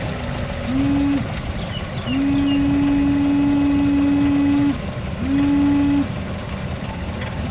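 Electric windshield washer pump of a 2003 Toyota Corolla whining in spurts as it sprays, three times, the middle spurt about two and a half seconds long, each starting with a quick rise in pitch. A steady low rumble runs underneath.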